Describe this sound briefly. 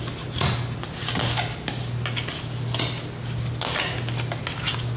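Cards being handled and laid one by one onto a board game's board: irregular soft clicks, taps and slides of card stock, over a faint steady low hum.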